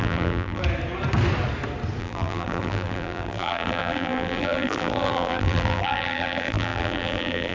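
A basketball bouncing on a hardwood court in a large arena, with several heavy thumps. Voices sound in the hall during the second half.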